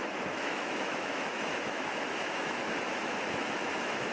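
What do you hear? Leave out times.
Floodwater of a swollen river rushing and churning under a stone arch bridge: a steady, loud rush of fast water.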